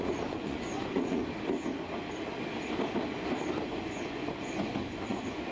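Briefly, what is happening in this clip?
Steady running noise heard inside a JNR KiHa 47 diesel railcar on the move: the underfloor diesel engine and the wheels rolling on the rails.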